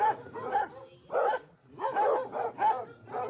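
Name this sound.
dog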